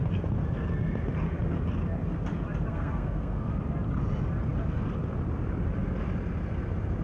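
Steady low background hum of an outdoor arena, with a few faint thuds of a horse's hooves cantering on sand.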